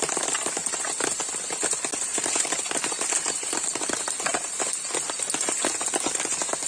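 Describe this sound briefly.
Heavy rain drumming on a tent, a dense, uneven patter of drops hitting the fabric.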